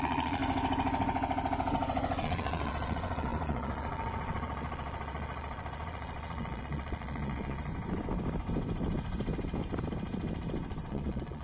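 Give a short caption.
Kirloskar 15 HP power tiller's single-cylinder diesel engine running under load with a rapid knocking beat as its rotary tines till the soil.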